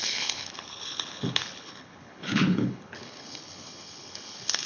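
Flux and solder sizzling and hissing as a soldering iron melts solder onto relay pins on a circuit board, in two stretches with a few sharp crackles. A short, duller sound comes a little after halfway.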